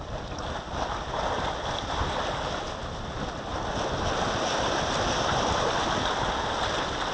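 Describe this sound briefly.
Wind buffeting the microphone over the wash of sea waves, swelling and easing in gusts.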